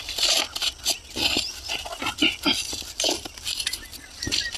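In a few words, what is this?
handling noise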